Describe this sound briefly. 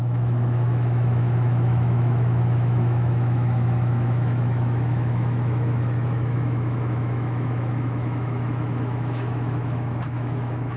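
A switch clicks.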